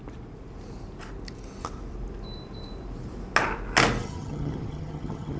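Computer mouse clicks: a few faint ones, then two louder clicks half a second apart about two-thirds of the way in, over a low steady room hum.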